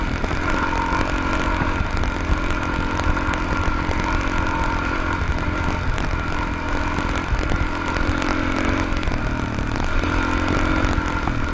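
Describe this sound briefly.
Dual-sport motorcycle engine running steadily while riding a rough, rocky dirt track, its pitch shifting a little now and then with the throttle, over a steady deep rumble.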